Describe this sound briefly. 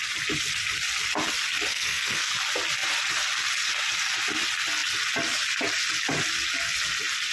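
Sliced onions deep-frying in a pan of hot oil, a steady sizzle, on their way to golden brown.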